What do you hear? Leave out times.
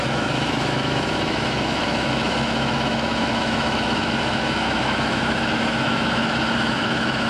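Diesel engine of a Sakai single-drum vibratory road roller running steadily while it compacts a stabilized soil road base.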